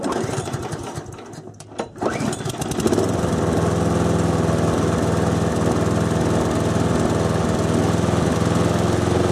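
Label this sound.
lawn mower engine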